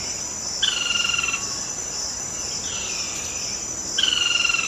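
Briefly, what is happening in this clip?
Birds calling.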